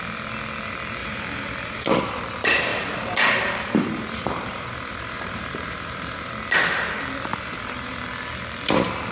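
Batting practice: a string of sharp cracks and knocks as a bat meets pitching-machine balls and the balls strike the cage, each ringing on in the large echoing room. They come in three bursts of quick hits.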